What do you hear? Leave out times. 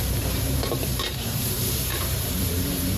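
Food sizzling as it is stir-fried in a wok, a spatula scraping and tossing it, with several sharp metal clinks of the spatula against the pan.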